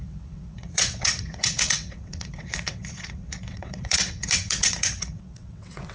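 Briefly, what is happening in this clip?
Hands handling a plastic toy doll and its plastic accessory: several quick clusters of sharp plastic clicks, with two longer stretches of rubbing noise in between.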